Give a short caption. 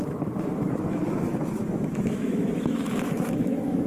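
Steady rumbling wind noise on the microphone outdoors.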